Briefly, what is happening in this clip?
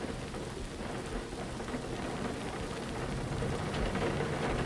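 Steady rain falling on a window.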